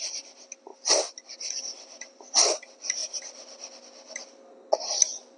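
Raw rice grains rustling and scraping against a steel plate as hands sift and shake them to pick out grit. There are three louder sweeps, about half a second in, near the middle and near the end.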